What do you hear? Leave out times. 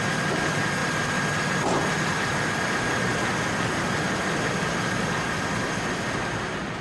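A car pulling up and its engine running at idle.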